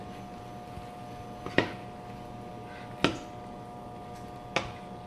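Wooden spoon knocking against a nonstick skillet while stirring diced vegetables: three sharp clicks about a second and a half apart, over a faint steady hum.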